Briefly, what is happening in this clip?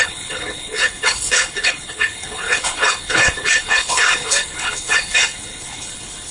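A spatula scraping and tapping against a non-stick frying pan as it spreads a little oil over the pan.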